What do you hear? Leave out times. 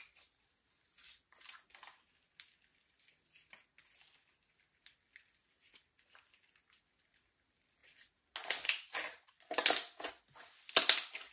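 Slime being squeezed and pressed by hand, giving crackly pops and clicks.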